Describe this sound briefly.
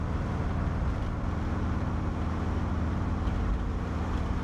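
Split-window VW bus with a swapped-in turbocharged Subaru WRX flat-four engine.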